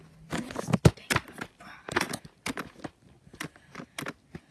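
Irregular clicks, knocks and rustles of a phone being handled close to its microphone, fingers and hair brushing against it, with the loudest knock about a second in.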